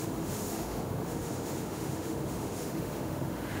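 Marker pen writing on a whiteboard: faint strokes as letters are written.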